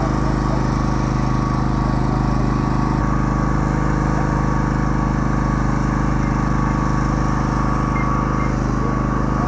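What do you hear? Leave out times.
Steady engine hum of a running generator, even and unchanging throughout.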